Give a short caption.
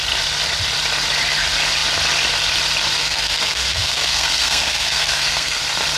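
Chopped onion and garlic frying in melted margarine in a nonstick pan: a loud, steady sizzle that starts suddenly.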